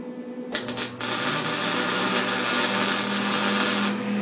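MIG welding arc: a few sputtering pops as it is struck about half a second in, then a steady crackling sizzle that stops abruptly about three and a half seconds in. Under it the Plymovent Portable High Vacuum fume extractor's motor starts as the arc is struck, switched on automatically by the arc in auto mode, and keeps humming with a slight pulsing after the weld stops.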